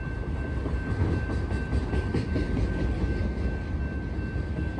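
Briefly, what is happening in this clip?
Freight train of autorack cars rolling past at a grade crossing: a steady rumble and clatter of wheels on the rails.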